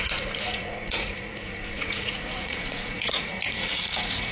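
A spoon stirring and pressing chopped raw mango pieces coated in chili powder and oil in a steel bowl: soft squelching with a few light clinks of the spoon against the bowl.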